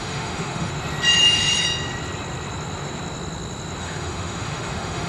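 Norfolk Southern intermodal stack train rolling slowly round a sharp curve: a steady low rumble of wheels on rail, with a brief high-pitched wheel flange squeal about one and a half seconds in.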